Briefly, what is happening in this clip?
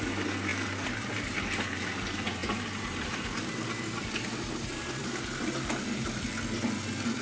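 Battery-powered Plarail toy train running: a steady small-motor whir and the rolling of its wheels along wooden track.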